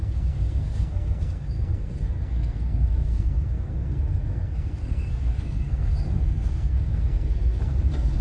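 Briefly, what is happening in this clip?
Inside a moving car's cabin: a steady low rumble of engine and road noise as the car drives along.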